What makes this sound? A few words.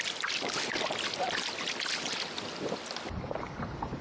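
kayak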